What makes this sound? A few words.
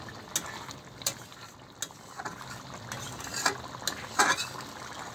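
simmering curry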